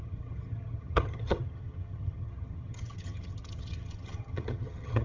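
Two light plastic clicks as a trimmer attachment is handled over its plastic tray, then plastic packaging crinkling and rustling from about three seconds in.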